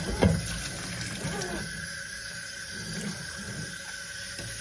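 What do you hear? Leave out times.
Water running from a kitchen sink's pull-out sprayer, splashing onto a wet puppy and into a stainless steel sink as a steady hiss.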